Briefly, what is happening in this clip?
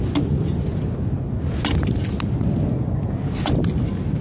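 Sharp, glassy knocks and cracks on frozen pond ice, about eight of them at uneven intervals.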